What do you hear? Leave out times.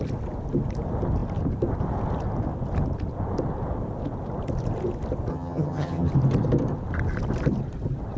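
Wind buffeting the microphone and small waves lapping against a sit-on-top kayak's hull, with scattered light taps and clicks.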